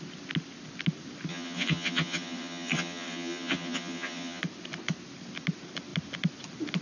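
Stylus tapping and clicking on an iPad's glass screen during handwriting: irregular sharp taps, a few a second.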